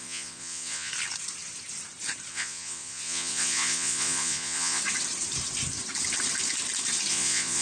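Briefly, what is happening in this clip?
Running water splashing: a thin stream pouring onto a corrugated metal sheet and over gutted trout held under it to rinse out the body cavity, with uneven splashes as the fish are moved.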